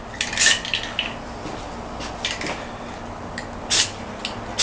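Aerosol spray-paint can fired in several short bursts, each a brief hiss, with gaps between them.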